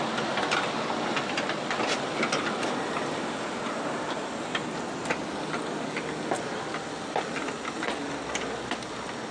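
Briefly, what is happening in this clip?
G-scale Aristo-Craft model passenger train running on outdoor garden track behind two E9 locomotives: a steady rumble of the train on the rails, broken by repeated sharp clicks.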